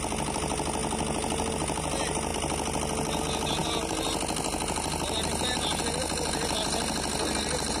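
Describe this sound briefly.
XCMG XE215C tracked excavator's diesel engine running steadily under load as the machine digs soil and swings its bucket.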